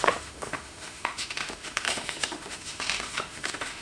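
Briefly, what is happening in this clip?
A folded paper CD booklet and its cardboard digipack being handled and unfolded.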